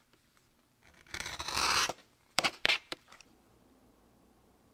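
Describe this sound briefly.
Metal edge beveler shaving the edge of a leather strap: a few short scraping strokes with light clicks and taps between them.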